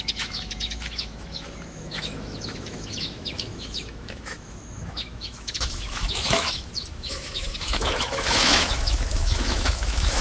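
Birds chirping, then in the last few seconds a steady hiss of water sprinkling from a watering can's rose onto a tray of onion seedlings.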